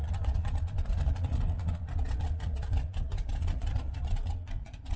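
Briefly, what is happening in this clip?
Hot rod's V8 engine idling loudly through short open headers, a steady low rumble.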